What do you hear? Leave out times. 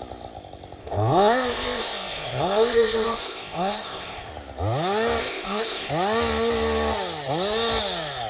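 Two-stroke chainsaw cutting in short bursts. It revs up and drops back to idle about a dozen times, in four groups.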